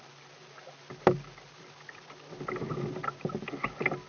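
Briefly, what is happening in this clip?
Small waves lapping and slapping against a plastic kayak hull.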